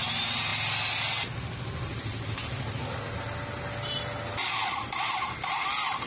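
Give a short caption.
Drilling machine's cutter biting into a small metal part held in a vise: a high, wavering squeal of the cut over the running motor.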